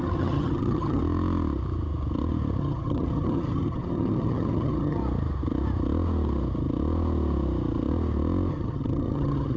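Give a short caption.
Sport ATV engine running at trail-riding speed, its revs rising and falling continually.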